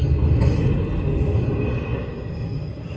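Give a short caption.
CSX double-stack intermodal train rolling past.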